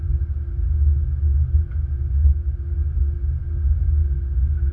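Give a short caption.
Flight-deck noise of an Airbus A330-200 taxiing: a steady low rumble, with a thin steady hum above it and a few faint ticks.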